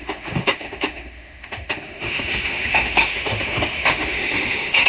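English pointer chewing on a chew: irregular clicks and crunches, denser and louder in the second half.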